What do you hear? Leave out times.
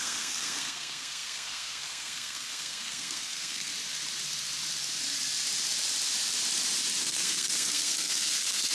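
N-gauge Keikyu 2100 series model train, twelve cars, running on TOMIX superelevated curved track: a steady rolling hiss of wheels on rail.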